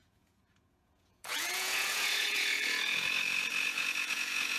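Electric power saw spinning up with a short rising whine about one and a half seconds in, then running loud and steady while cutting a thin strip of board for a patch.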